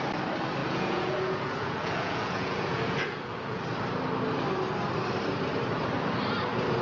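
Small go-kart engines running around a track: a steady, noisy drone with a faint wavering engine note.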